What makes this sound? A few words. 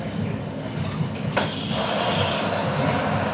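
steam wand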